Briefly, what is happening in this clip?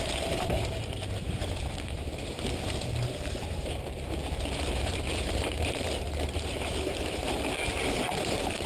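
Mountain bike rolling along a narrow dirt singletrack through brush: a steady crackling and rustling of leaves and branches scraping past, with scattered clicks and knocks from the bike over the bumps.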